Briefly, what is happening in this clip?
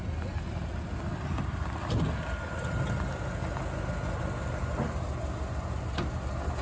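A rally car on a gravel stage.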